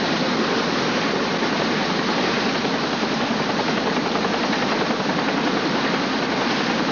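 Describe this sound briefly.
A helicopter hovering low overhead, its rotor and engine noise mixed with rushing floodwater, making one steady, even noise that does not change.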